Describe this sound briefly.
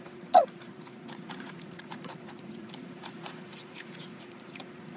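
Light scattered clicks and taps of cutlery against a plate during a meal, over a steady low hum.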